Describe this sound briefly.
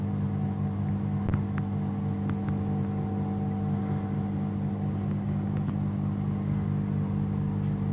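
Steady low electrical hum of aquarium equipment such as a filter or air pump.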